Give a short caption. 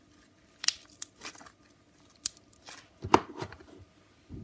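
Purple slime being stretched and squeezed by hand, giving a handful of short sticky clicks and pops.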